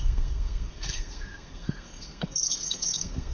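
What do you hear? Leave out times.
High-pitched animal chirping.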